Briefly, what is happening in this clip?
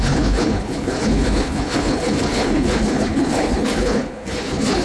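A hand saw cutting into a ceiling board overhead, a continuous rough rasping that runs stroke after stroke without a break, to open the hole for a bathroom exhaust fan.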